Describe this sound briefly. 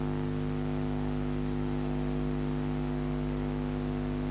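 Steady electrical hum made of several held tones over a constant hiss, with nothing else happening: the background noise of a silent ciné film transfer that has no recorded sound of its own.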